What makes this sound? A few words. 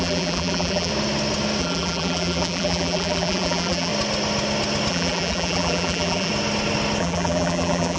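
tractor engine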